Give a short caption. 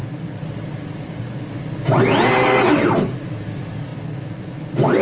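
NEMA-34 stepper motors driving a CNC router's Y-axis gantry in rapid moves at 1200 inches per minute, the fastest the axis ran without losing steps.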